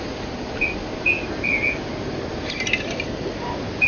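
Steady outdoor background noise with short, high chirps scattered through it, and a brief run of clicks about two and a half seconds in.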